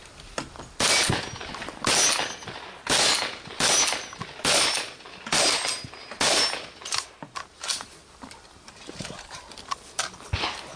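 Benelli Supernova Tactical pump-action shotgun fired seven times in quick succession, about a second apart, followed by a few lighter knocks.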